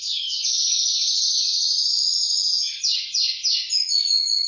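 A pet bird calling loudly and continuously in shrill, high chirps, with runs of quick downward-sweeping notes at the start and about three seconds in. These are begging calls while cheese is being broken up for it.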